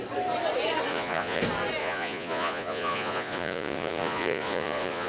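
Background chatter of several voices, none of it clear enough to transcribe, with a few brief clicks or knocks.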